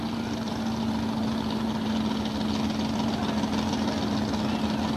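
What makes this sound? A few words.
tractor engine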